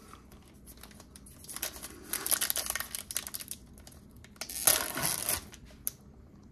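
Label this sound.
card pack wrapper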